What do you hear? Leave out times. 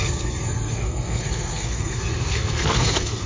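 Grapevine leaves rustling and brushing close against the phone as a hand pushes through the vine.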